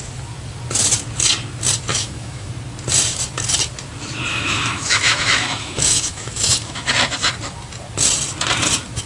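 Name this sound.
glue bottle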